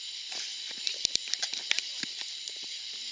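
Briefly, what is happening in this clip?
Consumer firework going off.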